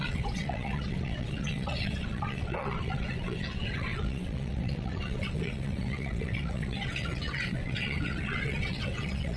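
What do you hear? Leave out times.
Harbour water lapping and sloshing in small irregular splashes, over a steady low hum.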